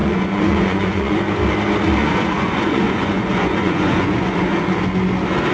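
Live industrial rock band playing loudly through a club PA, a heavy, distorted passage built on a steady low drone.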